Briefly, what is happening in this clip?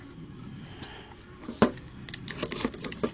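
Handling of a metal trading-card tin and a cardboard card box: scattered clicks, taps and light scrapes as the tin is opened and the box is lifted out and handled.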